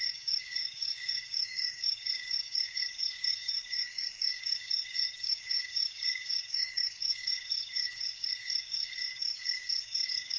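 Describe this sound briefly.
Crickets and other night insects chirping steadily, several calls overlapping.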